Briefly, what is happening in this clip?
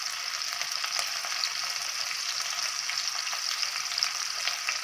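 Slit green chillies frying in hot oil in a stainless steel kadai: a steady sizzle with fine crackles as the chillies soften.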